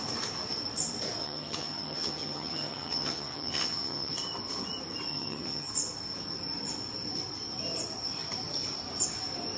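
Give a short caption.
Insects droning, a steady high-pitched tone, faint, with a few short chirps and scattered light clicks over it.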